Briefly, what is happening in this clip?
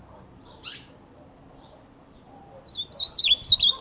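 Ultramarine grosbeak (reina mora) singing.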